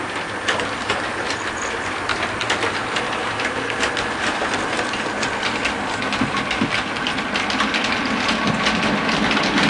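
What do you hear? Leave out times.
OO gauge model trains running on the layout: a dense stream of small clicks as the wheels cross rail joints and points, over a steady motor hum.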